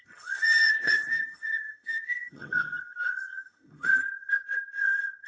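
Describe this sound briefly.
A person whistling a tune: a run of short held notes that step up and down in pitch.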